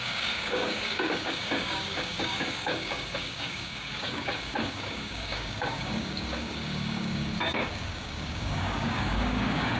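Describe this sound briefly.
Melted butter sizzling in a stainless steel frying pan while a wooden spatula stirs it, clicking and tapping against the pan several times.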